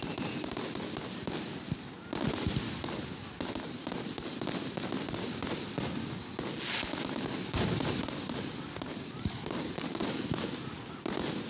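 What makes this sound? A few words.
fireworks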